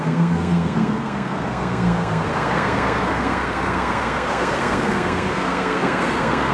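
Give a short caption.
Steady urban road traffic: engines and tyre noise from passing cars and trucks.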